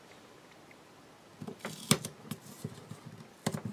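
Soft rustling and small clicks of adhesive-backed paper being handled and pressed onto a small wooden block. The sounds begin about one and a half seconds in, after a near-silent start.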